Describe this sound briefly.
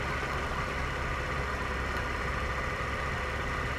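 Motorcycle engine running under way along a winding road, over a steady low rumble.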